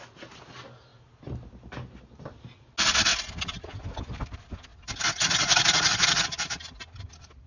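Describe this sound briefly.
Metal handling clatter: hoist chains rattling and steel scraping and knocking as a hanging truck engine is lifted and worked onto the steel brackets of an engine stand.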